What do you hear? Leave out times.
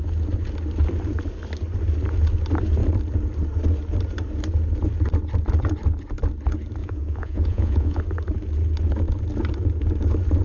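Mountain bike descending a steep, rough single track: a constant low rumble with many irregular rattles and knocks from the bike and tyres going over the trail.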